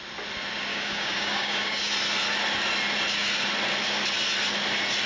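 Motor-driven polishing wheels running, with a steady grinding hiss of metal being buffed. It swells over the first two seconds, then holds steady.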